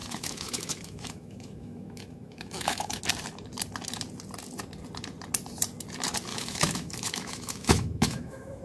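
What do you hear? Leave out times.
Thin clear plastic bag crinkling and crackling in irregular bursts as hands handle it.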